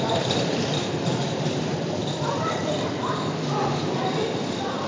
Mechelen, Belgique - Cobblestones street
A very old street of Mechelen, made with cobblestones. People discussing, bicycles driving fast on the cobblestone : the special pleasant sound of an every day Flemish street. At the end, a student with a suitcase, rolling on the cobblestones.